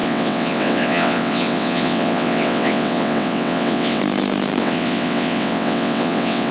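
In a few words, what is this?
players' shouts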